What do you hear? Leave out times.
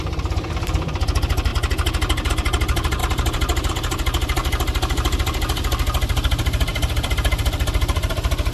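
Farm tractor's diesel engine running steadily with a fast, even beat while the tractor, stuck in wet sand, tries to drive out on its rear cage wheels.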